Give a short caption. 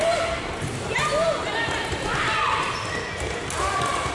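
Floorball play in an echoing sports hall: repeated knocks and clacks of sticks, ball and feet on the court, with children's shouts and voices throughout.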